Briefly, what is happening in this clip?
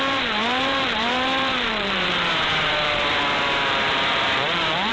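HPI Baja 5B 1/5-scale RC buggy's two-stroke petrol engine, heard close from a camera mounted on the car, revving up and down over and over with the throttle as it races.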